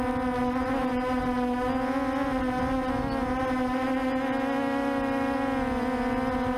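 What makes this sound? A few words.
drone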